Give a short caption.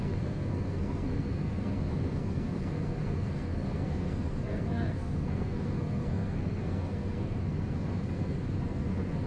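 Combine harvester running steadily under load while cutting soybeans, heard from inside the cab: a constant low drone of engine and threshing machinery. Early on its unloading auger is running, emptying beans into a grain cart alongside.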